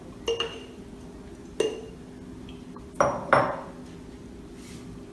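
Four sharp clinks with a short ring, about 0.5, 1.6, 3 and 3.5 seconds in: a big calligraphy brush knocking against a small ink bottle as the brush is re-inked.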